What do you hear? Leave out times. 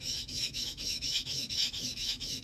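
A cambered scrub plane iron being honed.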